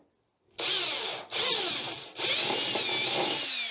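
Cordless drill with a step bit boring a hole through the side of a plastic bucket, in three runs starting about a second in: two short bursts, then a longer run whose pitch wavers under load and falls as the motor winds down near the end.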